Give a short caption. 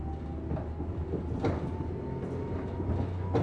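JNR 115 series electric multiple unit running, heard inside the motor car: the MT54 traction motors and gears whine over a steady rumble, the whine rising slowly as the train gathers speed. Several sharp wheel knocks over rail joints.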